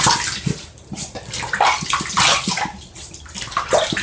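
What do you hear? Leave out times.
Water splashing and sloshing in a bathroom sink in irregular bursts with short gaps and a few light taps, as a safety razor is rinsed mid-shave.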